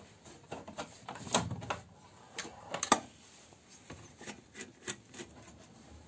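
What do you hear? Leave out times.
Hand tools clicking and scraping on the screws of a scroll saw's housing, with the plastic cover parts knocking and clattering as they are handled.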